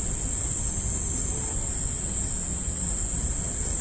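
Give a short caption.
Crickets trilling steadily, one unbroken high-pitched note.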